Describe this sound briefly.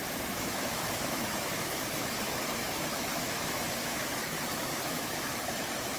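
Stream water rushing steadily over rocks and small rapids.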